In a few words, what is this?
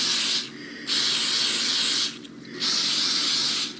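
cooking spray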